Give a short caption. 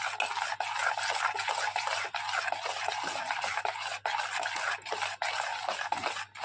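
Rice-and-potato batter being mixed by hand in a stainless steel bowl.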